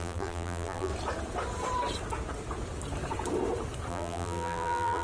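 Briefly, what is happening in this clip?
Chickens clucking.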